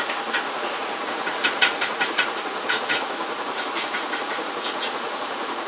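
Pastel stick dabbing and scratching on paper in short, irregular strokes: faint light taps and scrapes.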